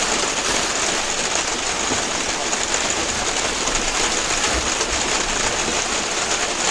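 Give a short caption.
Rain falling on a camper van's roof, heard from inside as a steady hiss.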